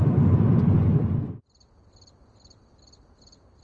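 Loud, steady rumbling outdoor noise cuts off suddenly about one and a half seconds in. It gives way to faint crickets chirping in short, evenly repeated pulses.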